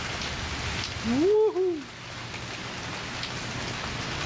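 Steady rain from a thunderstorm downpour. About one and a half seconds in comes a brief two-note hum from a person, the loudest sound here.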